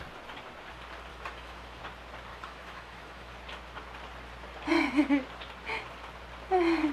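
Heavy rain falling steadily. Two short vocal sounds, wavering in pitch, rise above it about four and a half and six and a half seconds in.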